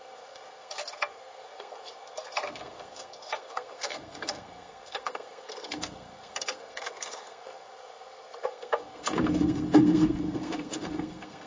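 Scattered light knocks and clatter of wooden boards and framing being handled, with a busier run of heavier thuds about eight and a half to ten and a half seconds in, over a steady faint hum.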